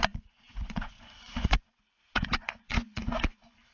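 A run of irregular sharp knocks and thumps, with a low steady hum under them and a brief break of near silence about halfway through.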